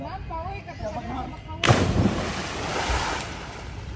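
A person plunging into a river from an overhanging mangrove tree: a sudden loud splash about two seconds in that dies away over about a second and a half, after voices calling.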